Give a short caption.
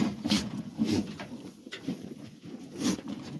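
A herd of goats crowded together.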